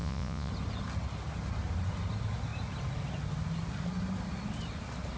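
A horse trotting on a sand arena, its soft hoofbeats under a steady low rumble of wind on the microphone. A low hum rises slightly in pitch in the second half, with faint bird chirps.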